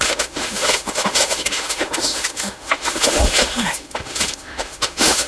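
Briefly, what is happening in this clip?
Paper and plastic sleeves rustling and sliding as scrapbook paper is sorted by hand in a clear plastic storage tote, with a few short, sharp taps and knocks of paper against the tote.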